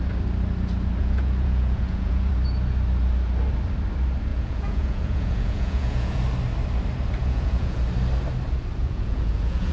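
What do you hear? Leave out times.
Road traffic: a steady low rumble of idling and moving vehicle engines.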